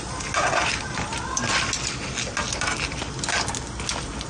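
Metal tongs clicking and scraping against a nonstick frying pan as dried chiles and garlic are turned while they toast in a little oil. A few sharp clicks, the loudest about half a second in.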